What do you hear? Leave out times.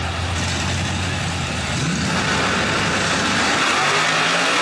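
Chevy C10 drag truck's engine running at low speed with a steady deep note.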